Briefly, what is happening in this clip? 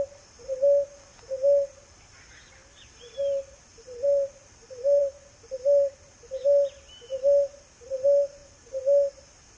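Ruddy ground-dove (Columbina talpacoti) cooing.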